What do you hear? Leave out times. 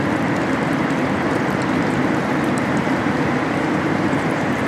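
Steady rush of flowing water over a low machine hum in a car-body rinse line, with water running across the floor and from spray nozzles.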